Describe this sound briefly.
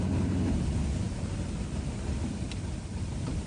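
Bus engine running and road rumble, heard from inside the cab as it drives along.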